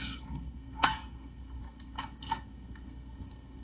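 Small clicks from a 1/18 diecast model car being turned over and handled: one sharp click about a second in, then two fainter ones a little after the middle, otherwise quiet.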